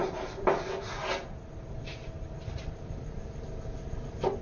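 Pen strokes of handwriting on a board: several short strokes in the first second and a half, then mostly quiet, with a few more strokes near the end.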